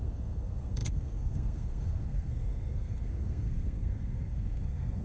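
Wind buffeting the camera's microphone, a steady low rumble, with one sharp click about half a second in.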